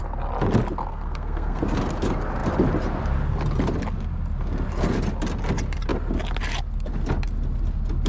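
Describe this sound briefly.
Snowshoe footsteps crunching through crusted, rotten snow and a loaded plastic sled scraping along, its gear rattling. Wind buffets the microphone with a steady low rumble.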